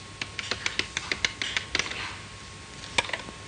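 Push-button desk telephone keys clicking as a number is dialled: a quick run of about ten clicks, then one more about two and a half seconds in.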